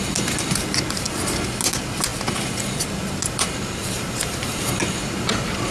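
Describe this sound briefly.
Plastic LEGO bricks clicking and clacking as they are handled and pressed together, in irregular sharp clicks, some in quick pairs, over quiet room tone.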